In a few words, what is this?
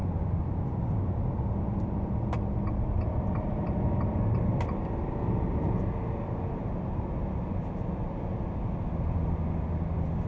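car interior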